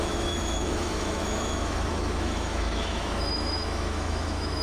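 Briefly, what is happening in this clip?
Enshu Railway electric train slowing into the station.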